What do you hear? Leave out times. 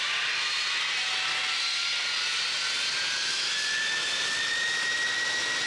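United Boeing 747-400's four Pratt & Whitney PW4000 turbofans spooling up to takeoff thrust.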